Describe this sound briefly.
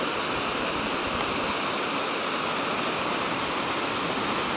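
Mountain torrent of white water rushing through a narrow rock gorge: a steady, unbroken rush.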